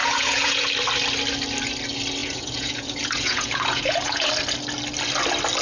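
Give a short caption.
A few light taps as garlic cloves are set down on a griddle.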